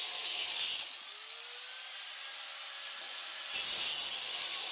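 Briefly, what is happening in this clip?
Angle grinder cutting through a seized steel U-joint held in a vise, a loud harsh grinding. Several times the wheel eases off the metal and the motor whine rises before it bites in again.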